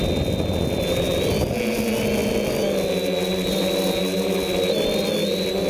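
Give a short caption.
DJI F550 hexacopter's six electric motors and propellers whining loud and steady, the pitch wavering up and down constantly. Heavy wind rush on the onboard microphone underneath.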